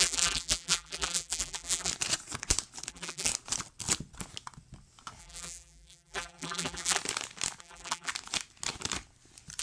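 Plastic packaging crinkling and rustling as it is handled and opened, in dense irregular crackles with a brief lull in the middle.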